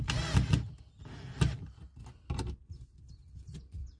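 Scraping and rustling as tools and parts are handled, with two sharp knocks about a second apart partway through.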